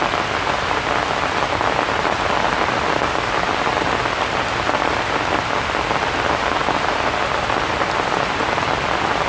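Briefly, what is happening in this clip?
Steady rain falling on grass and stone, an even, unbroken hiss of drops.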